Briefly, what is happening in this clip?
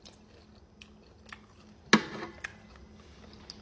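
A person chewing a bite of chicken with sauce: soft, wet mouth clicks and smacks at close range.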